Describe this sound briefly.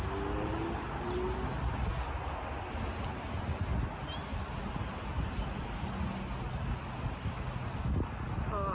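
Wind on the microphone.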